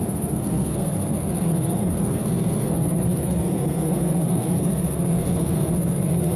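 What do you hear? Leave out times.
Steady summer night ambience: a continuous high-pitched buzz typical of crickets or bush-crickets, with a low steady hum beneath.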